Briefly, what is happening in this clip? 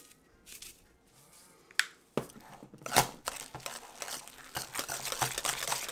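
A wire balloon whisk beating mashed potatoes in a stainless steel bowl.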